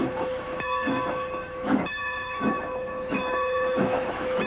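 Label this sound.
steam locomotive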